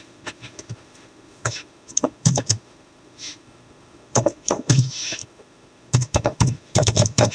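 Typing on a computer keyboard: irregular keystrokes early on, a pause, then a quick run of keys near the end.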